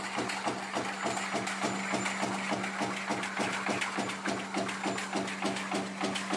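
Razor wire production-line machinery running: a steady hum under a fast, even rhythm of repeated mechanical strokes.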